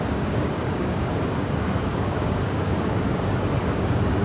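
Steady rumble of shinkansen trains at the platform as an E3 series train creeps up to couple onto the nose of a standing E2 series train.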